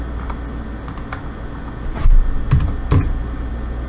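Several sharp clicks from a computer mouse and keyboard at irregular intervals as points are placed while drawing a polyline in CAD software; the loudest, a little over two seconds in, carries a low thump.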